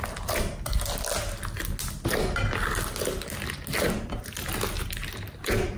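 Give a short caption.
Hand-kneaded slime mixed with foam beads, squeezed, stretched and poked: a run of irregular wet squelches, pops and crackles.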